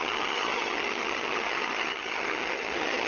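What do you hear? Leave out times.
Surf breaking and washing up on a sandy beach.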